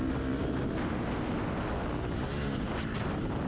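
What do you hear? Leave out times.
2017 Husqvarna FC350's four-stroke single-cylinder motocross engine under way, its pitch rising and falling again and again as the throttle is opened and closed.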